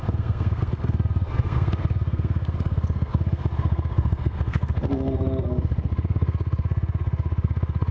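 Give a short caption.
Mahindra Mojo 300's single-cylinder engine running steadily under way on a dirt track, with a fast, even pulse.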